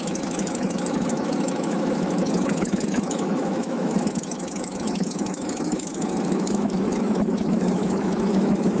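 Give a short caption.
Motorcycle engine running steadily while riding, with wind on the microphone.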